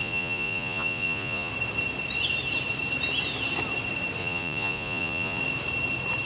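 Insects giving a steady, high-pitched continuous trill, with two short high chirps a second apart about two and a half seconds in.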